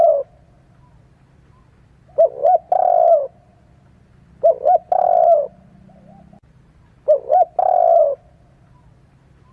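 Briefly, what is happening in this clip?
Spotted dove cooing.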